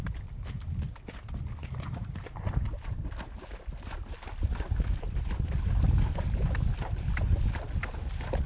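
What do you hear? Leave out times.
Horse hooves splashing and sloshing through shallow water on a flooded trail, with a dense run of hoofbeats.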